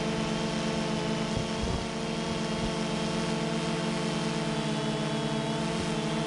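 Drone's electric motors and propellers running in hover and slow flight: a steady multi-tone hum with a slight pulsing beat, wavering briefly about one and a half seconds in and again near the end.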